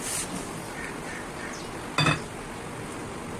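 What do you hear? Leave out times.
Metal spoon clinking and scraping against a small ceramic bowl while its contents are scraped into a glass mixing bowl. About a dozen sharp clinks come at irregular intervals.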